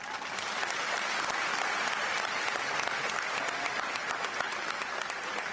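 Audience applauding, quickly building up in the first second and then holding steady.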